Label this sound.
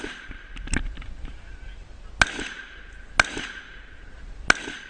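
rifle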